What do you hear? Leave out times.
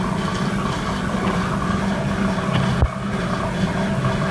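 A steady low machine hum.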